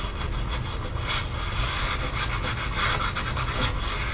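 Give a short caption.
Hand rubbing over the surface of a painting on paper, a steady run of quick, scratchy strokes.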